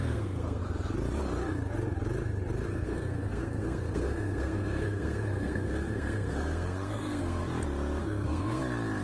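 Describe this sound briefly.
Dirt bike engine revving as the bike pulls away and rides down the street, its pitch rising and falling with the throttle.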